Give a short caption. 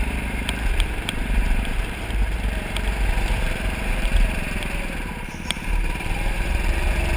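Indoor racing go-karts running at speed, the motor's pitch rising and falling over and over as the kart brakes into corners and accelerates out of them, over a heavy low rumble of vibration and wind on the kart-mounted camera, with occasional small rattles.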